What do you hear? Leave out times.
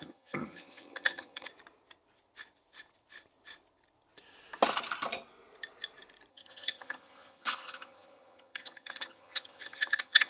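Small brass fittings and a screwdriver clicking and clinking against a Stuart steam engine as parts are fitted by hand.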